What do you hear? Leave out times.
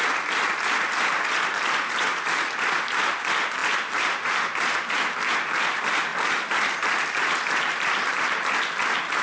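Audience applauding.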